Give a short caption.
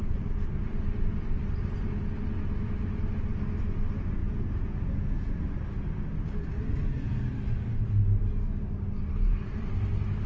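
Scania OmniLink city bus running, heard from inside.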